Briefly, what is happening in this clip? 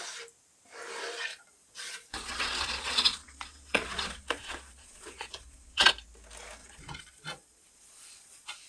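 Cast-iron frying pan scraped across the oven floor of a wood-fired oven and pushed toward the coals with a long-handled pan grip. A few rough scraping strokes come first.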